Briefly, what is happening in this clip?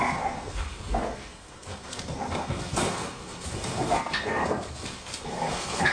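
Six-week-old bulldog puppies barking, yipping and whimpering in short, repeated calls as they play.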